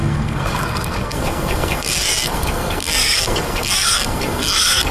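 Fly reel's click-and-pawl ratchet buzzing in four short bursts about a second apart as line is pulled off it by hand, starting about two seconds in.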